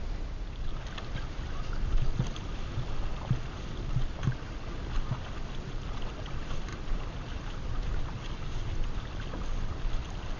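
Outrigger canoe paddles dipping and pulling through the water in steady strokes, with splashes and light knocks over a low rumble of wind on the microphone.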